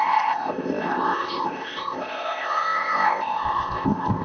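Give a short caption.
High-pitched voices shouting from the sideline.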